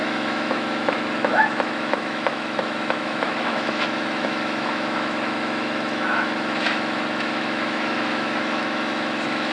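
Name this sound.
concrete mixer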